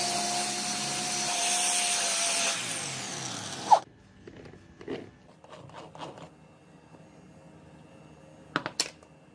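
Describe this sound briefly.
Electric hand drill running steadily, spinning a metal lighter body in its chuck while it is sanded and polished by hand.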